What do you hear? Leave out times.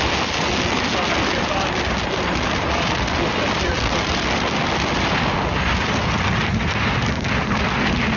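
Wind noise buffeting the microphone of a bicycle on a fast downhill descent: a loud, steady rushing that flutters and dips a few times.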